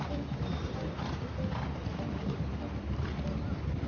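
Hoofbeats of a horse cantering on a sand arena, a string of dull irregular thuds over a steady low rumble.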